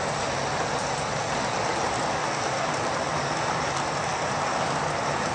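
Model electric locomotives (a Lokomotion Siemens Vectron class 193 with two class 189s in triple traction) running on the layout's track: a steady whirring rolling noise with faint light ticks.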